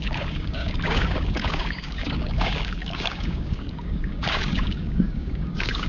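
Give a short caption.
Hooked pike thrashing at the surface close by, with irregular splashes and churning water again and again, over a low wind rumble on the microphone.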